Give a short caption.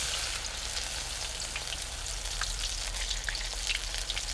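Battered food deep-frying in hot oil in a metal wok, with a steady dense sizzle and crackle.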